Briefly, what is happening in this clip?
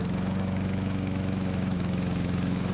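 Lawn mower engine running steadily at a constant speed, with no change in pitch or load.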